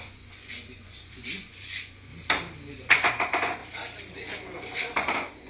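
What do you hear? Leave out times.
Pool balls clacking under a cue stroke.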